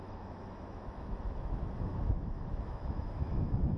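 Wind on the camera microphone: an uneven low rumble that rises and falls, over the general outdoor hum of the city.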